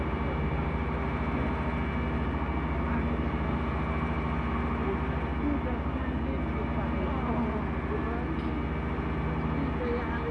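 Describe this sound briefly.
Steady machine drone of fire-engine motors and pumps running at a building fire, with distant voices calling out now and then.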